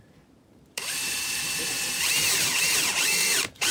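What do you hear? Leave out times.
Power drill with a socket bit driving a carbide stud screw into a boot's rubber sole.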